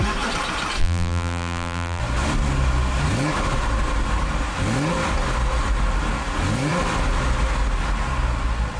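Porsche 911 Carrera 4S (996.2) 3.6-litre flat-six running at the exhaust, idling and blipped several times, each rev rising and falling back to idle.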